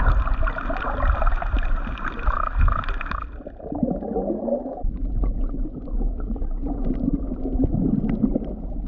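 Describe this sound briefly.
Underwater sound on a coral reef, recorded through the camera's housing.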